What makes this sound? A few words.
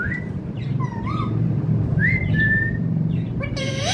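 parakeet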